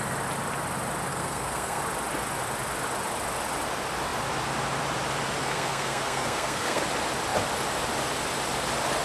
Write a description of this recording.
You can hear insects and plants making sounds in the grass, trees rustling their leaves, and the wind blowing. At the very end, you can hear the hum of an airplane.